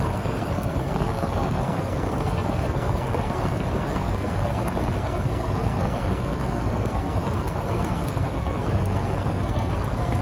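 Steady rain falling, an even hiss that holds without a break.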